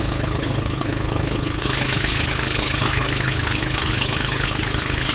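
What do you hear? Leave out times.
Outrigger fishing boat's engine running steadily while the boat is under way, an even drone over the hiss of water along the hull.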